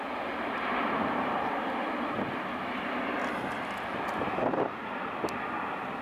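Airbus A350-1000's twin Rolls-Royce Trent XWB-97 turbofans in a steep climb, a steady rushing jet noise.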